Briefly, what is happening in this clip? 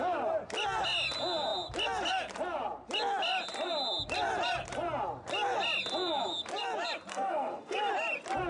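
Crowd of mikoshi bearers chanting in unison as they carry and bounce a portable shrine, a rhythm of short, loud shouts one after another.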